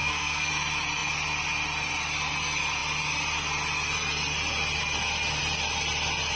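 Borewell drilling rig's engine running steadily: a low, even hum with a broad hiss over it.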